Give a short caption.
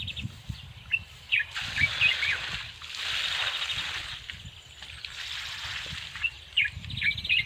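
Small birds singing: sharp repeated chirps and fast buzzy trills, over a steady low rumble.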